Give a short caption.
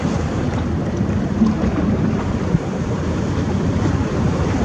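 Sea waves washing in, with wind blowing across the microphone, a steady rushing noise.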